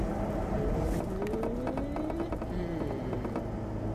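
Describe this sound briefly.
Car driving, heard from inside the cabin: a steady engine hum and road noise.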